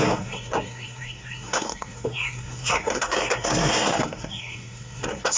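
Steel filing-cabinet drawers sliding open and shut on their runners, with metal clunks and clicks. The two longest slides come right at the start and about three and a half seconds in. Small birds chirp in the background.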